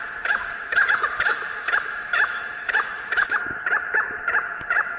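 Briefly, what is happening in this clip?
Junglefowl calling.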